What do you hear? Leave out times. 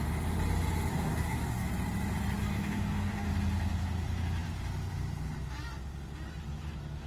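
Heavy diesel engines of a stuck, sand-laden dump truck and a wheel loader working hard.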